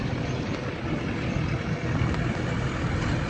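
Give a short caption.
Diesel engine of a green John Deere utility tractor running steadily as it tows an arena groomer over sand.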